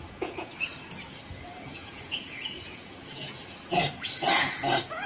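A few short, harsh animal calls from a macaque monkey, bunched together about three and a half seconds in.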